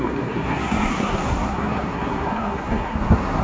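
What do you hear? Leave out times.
Steady outdoor road-traffic noise from a nearby highway, with wind blowing on the microphone.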